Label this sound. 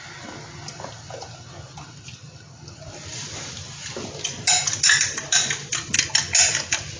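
spoon stirring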